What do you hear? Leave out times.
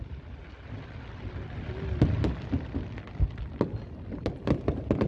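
Aerial firework shells bursting.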